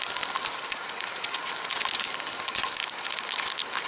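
Hands working open a sealed cardboard tablet box at its edge: scattered light scratching, crackling and small clicks of card and plastic wrap.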